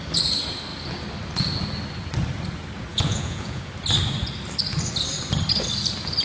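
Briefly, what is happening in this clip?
A basketball being dribbled and bouncing on a hardwood gym floor, with thuds repeating irregularly through the play.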